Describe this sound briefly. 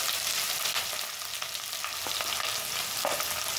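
Sliced onions frying in hot mustard oil in a kadhai, a steady sizzle. A spatula scrapes and knocks against the pan now and then as the onions are stirred.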